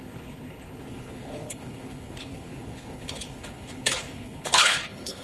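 Loose steel sockets and bolts handled on a concrete floor: scattered light metallic clicks, then a short, louder clatter about four and a half seconds in, over a steady low hum.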